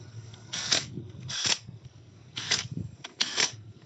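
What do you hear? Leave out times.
Hard plastic scooter engine housing being handled and knocked against the engine parts: a string of about ten short clacks and scrapes, irregularly spaced, over a low steady hum.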